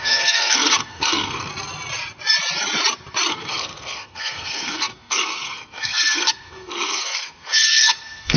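Repeated rasping, scraping strokes, about one a second with short gaps between them, and a sharper, louder burst near the end before the sound stops.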